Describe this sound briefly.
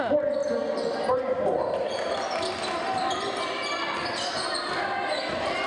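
Gymnasium sound during a basketball game: continuous indistinct crowd voices, with a basketball bouncing on the hardwood floor.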